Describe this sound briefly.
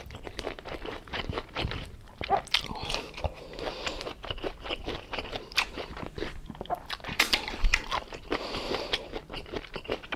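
A person biting and chewing crispy lechon kawali (deep-fried pork belly) close to the microphone: loud, irregular crunching that goes on throughout, with wet chewing between the bites.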